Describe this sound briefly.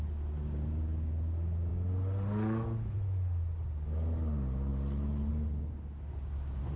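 Off-road 4x4's engine pulling along a rough dirt track, its revs climbing and dropping again several times.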